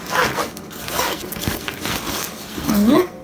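Backpack zipper being pulled in several quick strokes, each a short scratchy zip. A short spoken "yeah" comes near the end.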